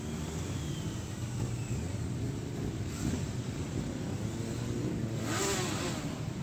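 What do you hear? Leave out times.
Many motorcycle engines running together as a procession of bikes rides past.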